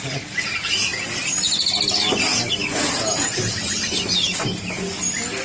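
Caged songbirds chirping and calling, short high notes scattered throughout, with one fast trill of about ten rapid notes just under two seconds in.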